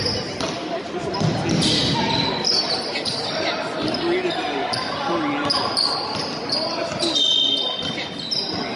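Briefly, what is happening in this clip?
Basketball game in a gym: a ball bouncing on the hardwood, sneakers squeaking and spectators' voices.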